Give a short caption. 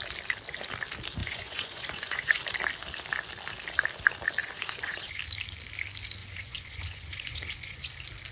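Burgers frying in bacon grease: a steady sizzle with scattered sharp pops.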